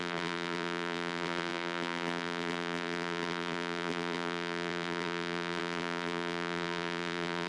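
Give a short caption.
2000 Johnson 25 hp two-stroke outboard idling steadily in a test barrel, cowling off. It seems to be missing a little, which is put down to the spark plugs.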